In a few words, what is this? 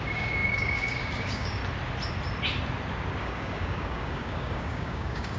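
jacamar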